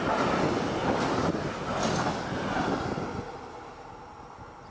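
Container freight train passing close by: steady rumble and clatter of its wagon wheels on the rails. The sound falls away about three seconds in as the last wagon goes by.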